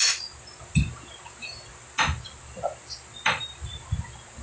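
Metal fork clinking against a glass plate of noodles: three sharp clinks a second or more apart, with a softer knock about a second in.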